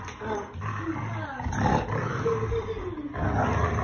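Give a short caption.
Dogs play-growling while tugging at a rubber ring toy.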